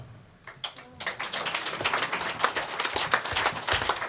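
Audience applause: after a brief hush, many hands start clapping about a second in and keep up a dense, even clapping.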